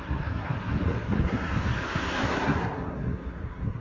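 Wind buffeting the microphone with a steady low rumble, while a car passes close by, its tyre and engine noise swelling to a peak about two and a half seconds in and then quickly fading.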